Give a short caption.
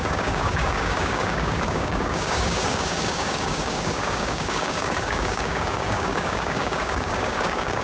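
Steady heavy rain from a thunderstorm, heard from under a fabric camper awning.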